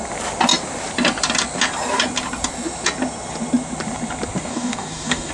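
Irregular sharp metallic clicks and taps from a stainless-steel screw-type honey press being handled and turned over honeycomb, most of them in the first half.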